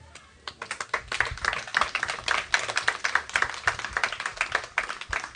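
Audience applauding after a poem: a dense patter of handclaps starts about half a second in and begins to thin out near the end.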